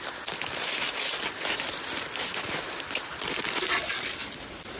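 Aluminium foil packets crinkling and rustling as they are pulled open and dug into, with short sharp clicks of a knife and fork against the foil.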